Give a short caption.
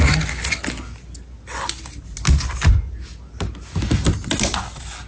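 A dry erase board and sheets of paper being handled and shifted on a table: paper rustling with several light knocks.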